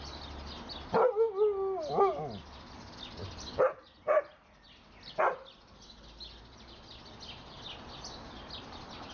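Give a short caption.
Siberian huskies vocalising during play.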